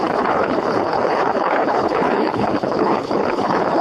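Wind buffeting the microphone: a steady, rough rush of noise with uneven gusty flutter.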